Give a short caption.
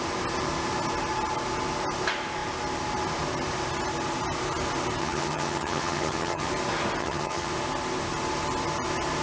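Steady hum and whir of paper-roll conveying machinery running, with a few faint knocks.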